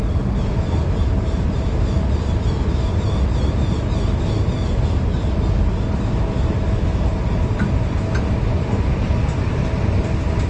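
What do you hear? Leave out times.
Moving escalator running steadily: a low rumble with a constant hum and a few faint clicks, heard while riding on it.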